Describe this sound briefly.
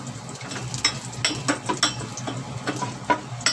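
Minced garlic sizzling in oil in a small metal pot, stirred with a spoon that clicks and scrapes against the pot.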